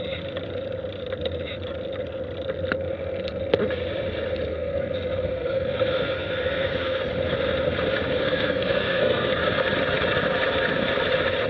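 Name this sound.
wind noise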